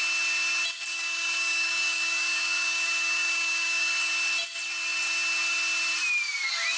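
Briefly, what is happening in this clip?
DeWalt compound miter saw cross-cutting pine boards.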